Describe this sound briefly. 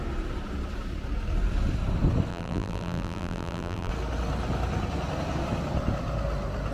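Busy road traffic with a double-decker bus passing close.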